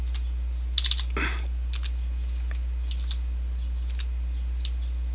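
Typing on a computer keyboard: a quick run of keystrokes a little over half a second in, then scattered single key clicks over the next few seconds. A steady low electrical hum runs underneath.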